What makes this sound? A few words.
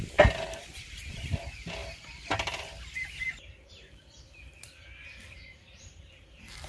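stirring pot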